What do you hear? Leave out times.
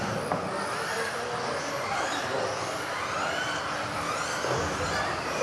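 Several electric 1:10 RC off-road buggies racing: overlapping high motor whines that rise and fall in pitch with throttle.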